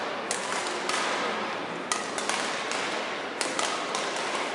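Badminton rackets striking a shuttlecock: a scattered series of sharp taps over a steady background hum.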